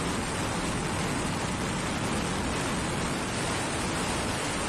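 Loud, steady wind rush on the microphone of a sport motorcycle ridden at about 160 km/h, with no distinct engine note standing out.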